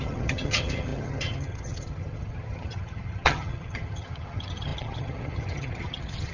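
Light metal jingling with a few sharp clicks, the loudest about three seconds in, over a steady low rumble.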